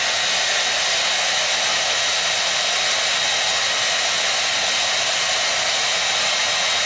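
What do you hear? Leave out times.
Handheld hair dryer running steadily: a loud, even rush of blown air with a thin, steady high whine from its motor.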